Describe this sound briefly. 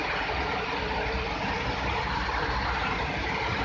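Sesame seed cleaning machine running.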